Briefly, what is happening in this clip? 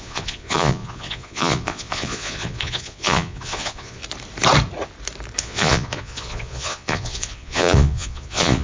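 Slime squeezed and stretched by hand, giving dense crackling and popping of trapped air.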